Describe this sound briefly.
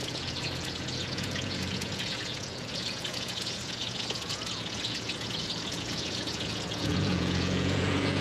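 A motor vehicle passing close by on the road.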